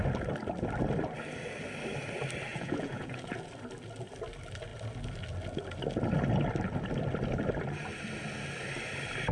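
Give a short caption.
A diver breathing through a scuba regulator underwater.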